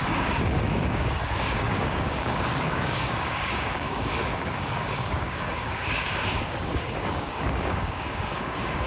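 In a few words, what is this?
airliner engine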